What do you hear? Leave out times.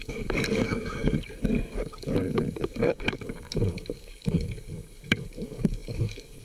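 Water sloshing and rumbling against an underwater camera housing on a speargun, with scattered sharp clicks and knocks, while the shooting line is hauled in.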